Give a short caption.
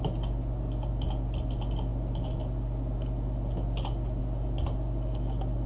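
Computer keyboard typing: bursts of quick key clicks broken by short pauses, over a steady low hum.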